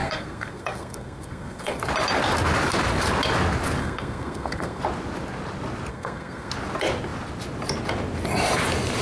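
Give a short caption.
Small metal clicks, scrapes and rattles as the rear brake pads of a Suzuki DR650 disc brake caliper are worked loose by hand; the pads are stuck and don't just drop out.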